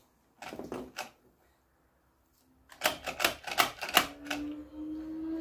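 Hands handling a brush cutter engine and its recoil starter, with the plastic parts clicking and knocking: a few knocks about a second in, then a quick run of sharp clicks around three to four seconds in. A steady hum, slowly rising in pitch, sets in after the clicks.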